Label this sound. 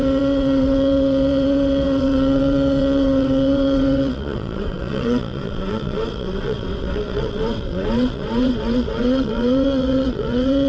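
snowmobile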